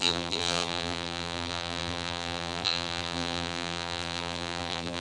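Vegetables in sauce sizzling steadily in a wok, with a few quick spatula scrapes against the pan at the start and a single click about three seconds in.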